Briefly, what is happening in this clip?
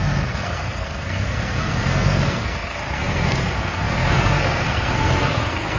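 SUV engine running at low revs on an off-road obstacle, its load swelling and easing several times.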